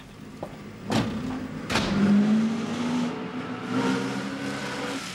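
Two knocks, then a vintage open touring car's engine running steadily as the car drives along.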